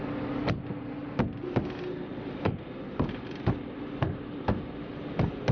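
A Nissan Sentra's inner door trim panel being tapped on by hand: about ten sharp knocks, roughly one every half second, as its plastic clips are pushed into the door.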